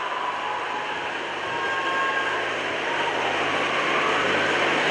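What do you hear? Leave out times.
Audience applauding, the clapping growing steadily louder.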